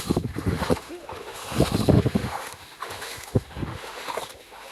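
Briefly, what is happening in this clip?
Wind buffeting the phone's microphone in three low gusts, over a steady wash of shallow sea water on a tidal flat.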